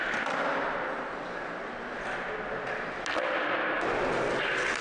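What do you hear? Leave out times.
Skateboard sounds on a concrete floor: wheels rolling, with many sharp knocks from tail pops and landings, among voices that cannot be made out.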